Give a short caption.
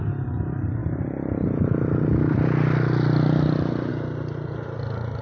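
A small motorcycle passes close by.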